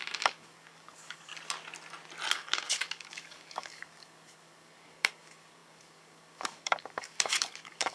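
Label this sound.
dog chewing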